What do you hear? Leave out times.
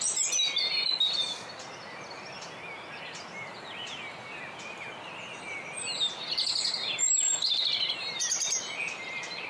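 Several small birds chirping and twittering in scattered bursts over a steady low hiss.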